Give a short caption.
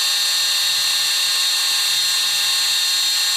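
Bridgeport milling machine's spindle and end mill running at speed with a steady high whine, spinning clear of the work.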